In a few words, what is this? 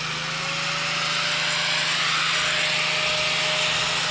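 angle grinder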